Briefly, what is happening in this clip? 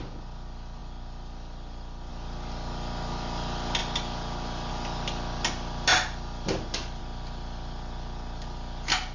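Hammer tapping a T40 Torx socket onto the transmission's valve body cover bolts to seat it: sharp metallic taps in short clusters of one to five, over a steady hum.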